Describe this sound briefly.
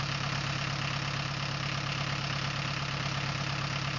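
Narrowboat's inboard marine engine idling steadily.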